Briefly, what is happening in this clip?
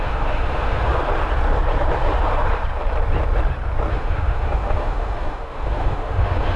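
Wind rushing and buffeting over the microphone of a moving motorcycle, a Honda Hornet 2.0, with engine and road noise beneath it.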